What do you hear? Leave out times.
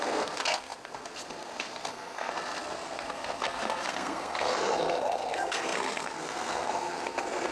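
Skateboard wheels rolling on concrete, with many sharp clacks from the board hitting the ground and ledges during tricks.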